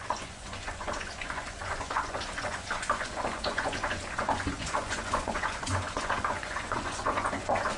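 Batter-coated cabbage rolls deep-frying in oil over medium-low heat, a steady crackle of many small pops.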